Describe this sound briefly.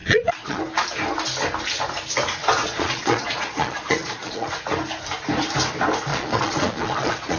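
Water splashing in quick, irregular splashes.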